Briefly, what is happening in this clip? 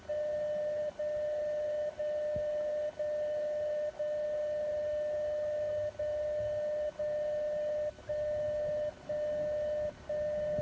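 DCF77 longwave time signal from the 77.5 kHz transmitter, picked up by the ferrite-rod receiver and heard as a steady beep-like tone.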